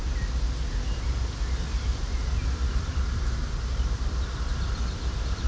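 Outdoor ambience recorded through homemade microphones: a steady low rumble under an even hiss, with a few faint high chirps scattered through.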